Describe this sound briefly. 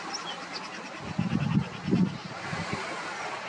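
Outdoor ambience.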